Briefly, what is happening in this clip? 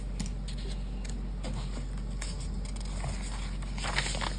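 Paperback book being handled.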